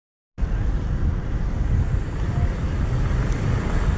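Silence, then about half a second in, outdoor street sound starts abruptly: a low, uneven rumble of wind on a GoPro action camera's microphone over city traffic noise.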